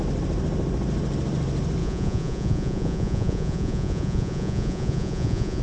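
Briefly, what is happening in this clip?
Helicopter in flight, its engine and rotor making a steady, loud drone with a strong low hum.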